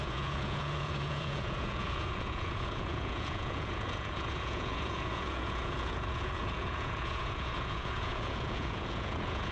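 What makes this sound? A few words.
moped engine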